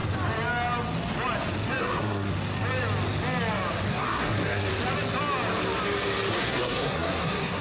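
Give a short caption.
Demolition derby cars' engines running and revving in the arena, heard under a grandstand crowd shouting and talking.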